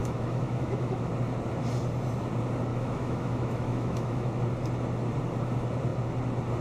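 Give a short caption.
Steady noise of a ventilation fan running, with a constant low hum. A few faint clicks and taps of knife work on the wooden butcher block come and go.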